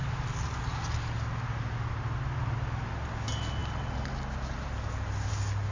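A steady low hum with a faint hiss over it, dropping slightly in pitch about four and a half seconds in, and a short click with a brief high tone about three seconds in.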